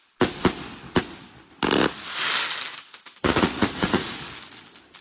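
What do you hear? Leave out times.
Zeppelin consumer fireworks cake firing its last shots: volleys of sharp bangs, each trailed by a crackling hiss from the bursting stars.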